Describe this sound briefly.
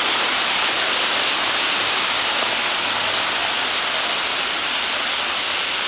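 HO-scale model trains rolling past on floor-laid track: a steady hissing rush of wheels on rails and running motors.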